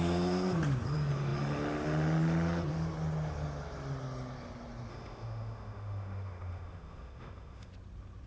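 A motor vehicle accelerating away through the gears. The engine revs rise and fall with a shift about half a second in and another about two and a half seconds in, then the sound fades as it drives off.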